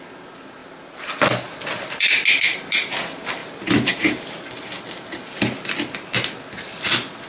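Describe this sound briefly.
Cardboard and tape being peeled and torn away by hand from a cured epoxy resin block cast with colored pencils, demolding it.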